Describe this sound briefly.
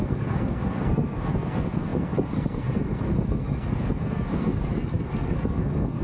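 Wind buffeting the microphone during a ride: a steady, fluttering low rumble.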